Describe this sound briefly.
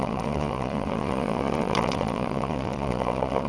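A vehicle's engine running while under way.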